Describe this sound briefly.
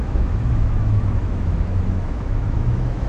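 Street traffic.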